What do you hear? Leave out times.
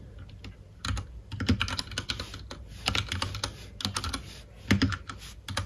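Typing on a mechanical keyboard.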